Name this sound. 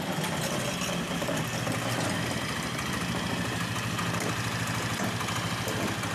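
scooter engine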